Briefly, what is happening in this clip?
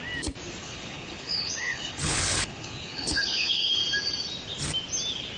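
Birds chirping with a few short sharp clicks.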